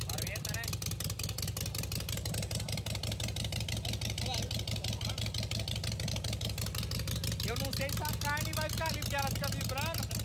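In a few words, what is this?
motorcycle engine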